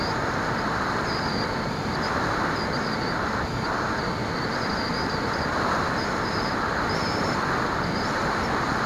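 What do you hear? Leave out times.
Bixler foam RC plane in flight, heard through its onboard camera: the electric pusher motor and propeller run steadily under a rush of wind, with a thin steady whine.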